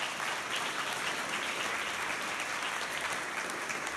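Audience applauding loudly and steadily, many hands clapping at once.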